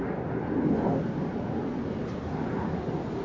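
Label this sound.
jet airliner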